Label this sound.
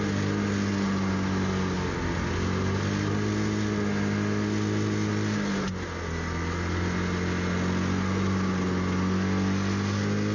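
kart engine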